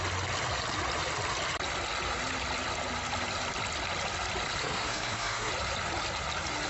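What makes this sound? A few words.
stream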